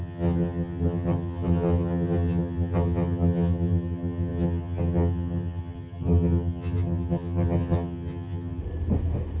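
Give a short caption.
Seibu 2000 series electric train running, heard from inside the car: a steady low rumble with repeated wheel clacks over the rails.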